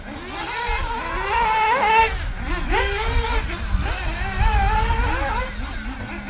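Several radio-controlled off-road buggies running on a dirt track, their small motors rising and falling in pitch as they accelerate and brake through the corners, several at once; loudest about one and a half seconds in.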